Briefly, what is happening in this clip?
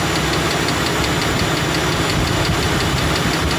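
2013 Jeep Grand Cherokee's 3.6L Pentastar V6 idling with a rapid, even ticking from the top of the engine. It is the telltale tick of a bad rocker arm: its roller bearing has failed, so the camshaft hits the metal sides of the rocker arm instead of rolling over the bearing.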